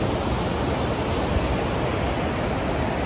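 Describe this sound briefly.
Steady rushing of a mountain river, an even wash of water noise.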